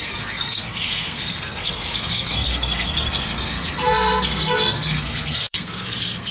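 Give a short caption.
A colony of many zebra finches calling at once: a dense, continuous chatter of short overlapping chirps with no pause.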